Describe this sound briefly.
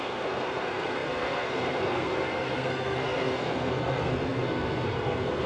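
Container wagons of a long freight train rolling past close by: a loud, steady rumble and rattle of wheels on rail, with a faint steady whine.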